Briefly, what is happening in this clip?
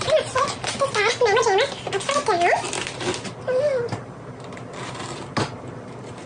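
A mountain bike being handled and turned upside down on a carpeted floor: light knocks and rattles.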